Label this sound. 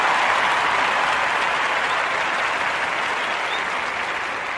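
crowd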